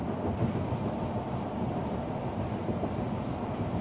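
Steady low road and engine rumble heard inside the cabin of a vehicle driving at speed.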